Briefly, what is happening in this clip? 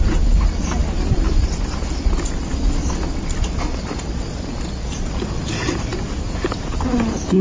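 Close-up eating sounds of a man eating with his hand: chewing and small wet clicks and smacks of the mouth.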